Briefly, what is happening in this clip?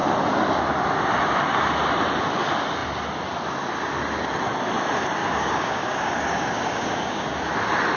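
Sea surf washing and breaking over a rocky shore: a steady, unbroken rushing.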